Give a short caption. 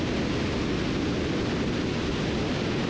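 Steady, loud rush of airflow and engine noise on a camera mounted on the outside of a light propeller aircraft in flight, mostly a low, even roar with no distinct engine tone.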